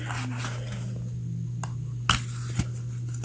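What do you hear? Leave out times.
Plastic lash cases and a cardboard box being handled: faint rustling and scraping.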